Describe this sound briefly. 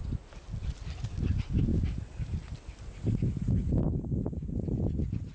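Two small curly-coated dogs play-fighting.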